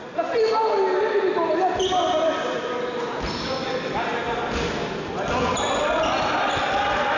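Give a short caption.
Basketball being dribbled and bouncing on a wooden gym floor, with players', coaches' and spectators' voices echoing in a large sports hall.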